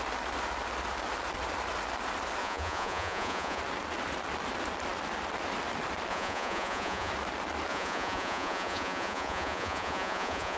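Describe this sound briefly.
Steady rain falling on a tent shelter's fabric: a dense, even patter of many small drops.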